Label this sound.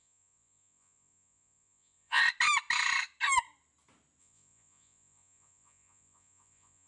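junglefowl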